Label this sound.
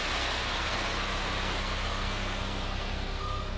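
concrete truck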